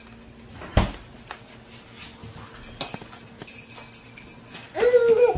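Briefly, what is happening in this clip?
A toy flutters and clatters lightly on a hardwood floor.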